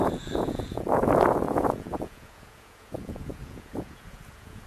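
Wind buffeting the microphone in rough gusts: a strong bout in the first half and a weaker one around three seconds in.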